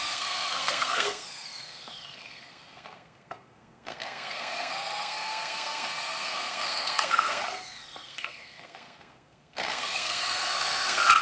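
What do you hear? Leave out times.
Corded electric drill boring a series of holes through sheet metal.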